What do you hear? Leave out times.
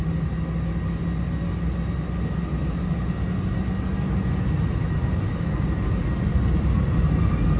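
Airbus A319's IAE V2500 turbofan engines, heard from inside the cabin, running at idle with a steady hum of several layered tones.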